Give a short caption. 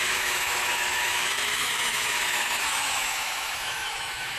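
Electric rotary polisher running with its foam pad pressed on a truck's painted body panel, buffing with rubbing compound.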